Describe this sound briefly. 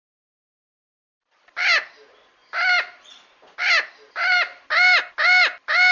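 A bird calling over and over in short, loud, clear calls that each rise and fall in pitch. Four come in quick succession.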